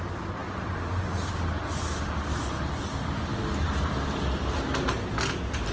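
Trolleybus towing a passenger trailer passing close by on a wet road: a steady low electric running hum with hiss from the tyres. Short sharp hisses and clicks come near the end as the trailer goes by.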